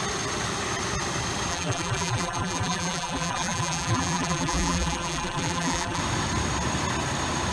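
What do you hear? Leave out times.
Pratt & Whitney Canada PT6A-28 turboprop engines running on the ground with their cowlings off: a steady turbine whine over a rushing noise.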